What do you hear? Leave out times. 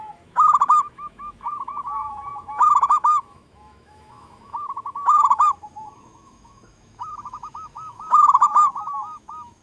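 Local-strain zebra dove (perkutut) singing freely.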